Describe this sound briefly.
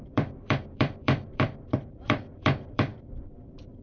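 Pestle pounding garlic and ginger in a stone mortar.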